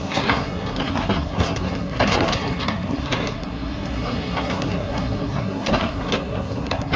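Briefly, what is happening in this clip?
Hyundai 220 crawler excavator's diesel engine running steadily as the machine digs, with repeated clanks and knocks of the steel bucket against rock and stones.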